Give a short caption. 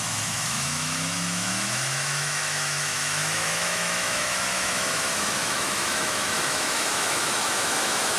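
Pulling tractor's engine at full throttle under load.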